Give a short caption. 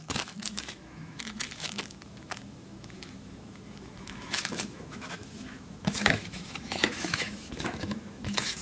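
Cardboard box and paper packaging being handled and opened.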